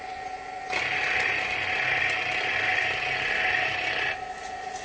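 Electric whirring from a radio-controlled M41A3 tank model running with its smoke units on. It starts about a second in, runs steadily for about three and a half seconds, then cuts off, leaving a faint steady hum.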